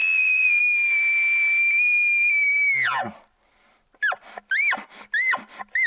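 Elk bugle tube blown to imitate a bull elk's bugle: a high whistle that glides up, holds steady for about three seconds, then slides down, followed about a second later by a run of short rising-and-falling chuckle notes, about two a second.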